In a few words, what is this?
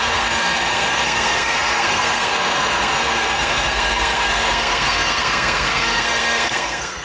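heat gun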